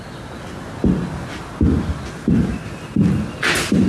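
Footsteps on a bare wooden subfloor: about five low steps starting about a second in, with a short hiss near the end.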